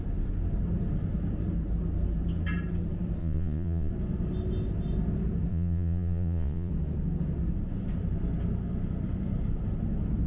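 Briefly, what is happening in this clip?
Steady low rumble of a TransJakarta bus in motion, heard from inside the cabin, its engine hum rising and falling in pitch with speed.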